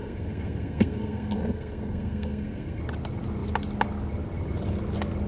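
A handful of short sharp clicks and taps as a cable plug is pushed into a video receiver in an FPV ground-station case, over a steady low hum.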